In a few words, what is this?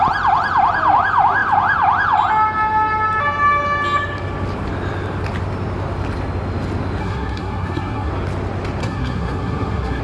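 siren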